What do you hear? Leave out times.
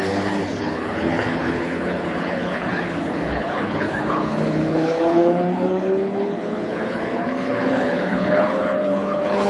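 Race car engines running hard on the circuit, their notes repeatedly rising and falling as the cars accelerate and change gear while they pass.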